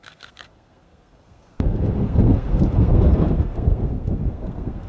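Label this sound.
wind noise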